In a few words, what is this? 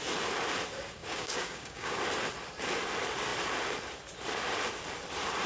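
rustling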